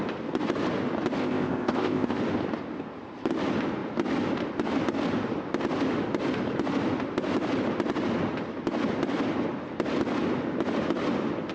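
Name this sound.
fireworks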